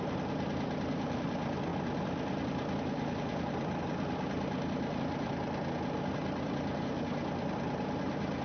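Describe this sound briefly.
Ford 2000 tractor engine running steadily and driving a Moro vane pump that is building positive air pressure in a Better-bilt 1100 honeywagon tank. It makes a loud, even mechanical drone with a steady whine.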